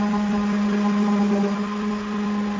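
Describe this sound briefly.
Small electric motor running at a steady pitch.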